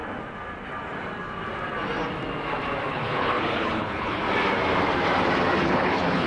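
A formation of three RAF jet aircraft flying overhead. The jet noise grows steadily louder as they approach, and a whine falls in pitch as they pass.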